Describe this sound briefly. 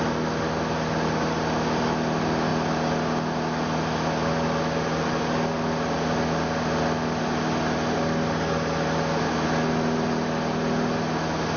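Cessna Skyhawk's piston engine and propeller running steadily, heard inside the cabin as a loud, even drone.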